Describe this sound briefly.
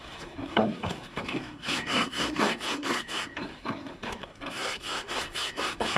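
Hand saw cutting a wooden branch.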